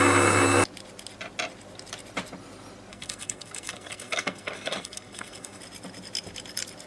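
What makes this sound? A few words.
drill press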